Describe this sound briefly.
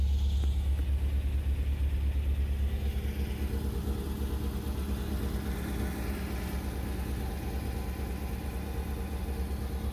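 1971 MGB GT's 1.8-litre B-series four-cylinder engine idling steadily as it warms up after a cold start, heard from inside the cabin.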